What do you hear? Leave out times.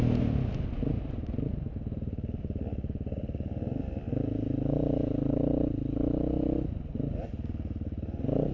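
Off-road motorcycle engine revving up and easing off again and again as it is ridden through mud.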